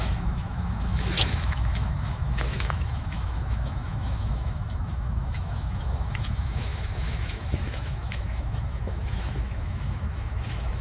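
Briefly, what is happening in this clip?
Steady high-pitched chorus of night insects, an unbroken trill.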